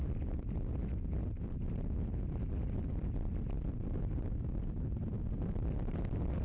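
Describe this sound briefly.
Heavy wind buffeting on a camera's built-in microphone while riding a Kawasaki GTR1400 motorcycle at road speed: a loud, steady low rumble.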